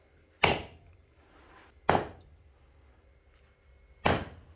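Heavy knife chopping raw buffalo meat and bone on a wooden stump chopping block: three hard chops, about a second and a half to two seconds apart.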